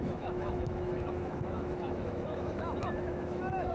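Soccer players' distant shouts over a steady hum and a wind-like noise haze, with a few brief knocks.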